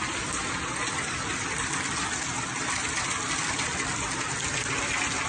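Steady hiss of rain falling around the covered driving range.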